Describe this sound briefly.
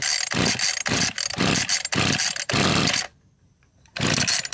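Pull-start attempts on a Weed Eater hedge trimmer's two-stroke engine.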